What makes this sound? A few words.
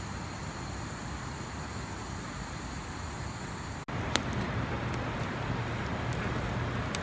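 campfire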